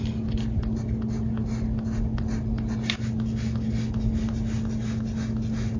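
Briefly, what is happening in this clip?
Colored pencil drawing quick short strokes on sketchbook paper: a rapid run of faint scratches, with a low steady hum underneath.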